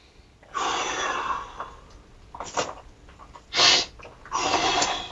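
A man breathing hard in a few forceful breaths, two longer ones and two short sharp ones, from the effort of a heavy overhead dumbbell press.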